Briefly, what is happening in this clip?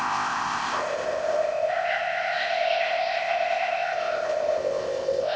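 Steam whistle of the Soviet L-class steam locomotive L-5248.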